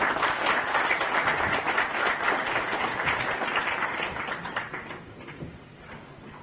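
Audience applauding in a hall, the clapping dying away about five seconds in.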